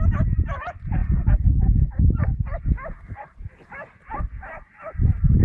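Several dogs barking and yelping in quick short barks, a few each second, as they chase cattle. A louder noisy burst comes just before the end.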